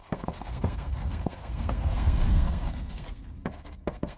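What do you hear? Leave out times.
Chalk scratching and tapping on a blackboard in quick writing strokes.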